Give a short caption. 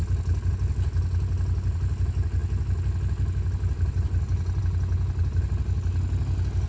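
ATV engine idling steadily: an even low rumble with no revving.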